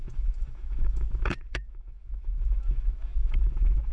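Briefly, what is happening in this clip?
Mountain bike riding fast down rough singletrack: heavy wind rumble on the camera microphone, with the bike rattling and knocking over roots and rocks.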